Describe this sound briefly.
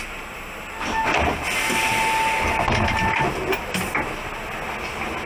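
Mercedes-Benz Citaro G articulated bus slowing to a stop.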